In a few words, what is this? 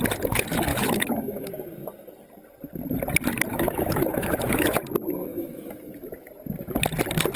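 bubbles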